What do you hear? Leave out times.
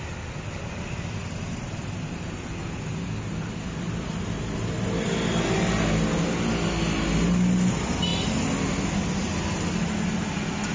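Road traffic.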